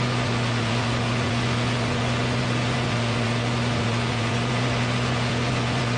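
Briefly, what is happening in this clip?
Light aircraft's piston engine and propeller droning steadily in flight, heard from inside the canopied cockpit: a deep, unchanging hum with a rushing noise over it.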